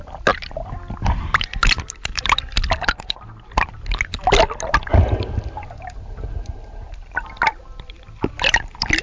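Water gurgling and sloshing around an underwater camera as a diver swims, with a low rumble and many irregular sharp clicks and crackles.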